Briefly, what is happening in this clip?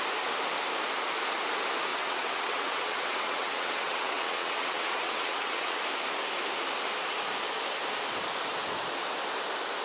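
Small mountain waterfall and stream.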